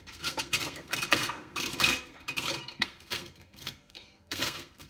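Dry toast scraped on a stainless steel box grater in short, irregular strokes, with clinks of metal on the grater and the metal tray.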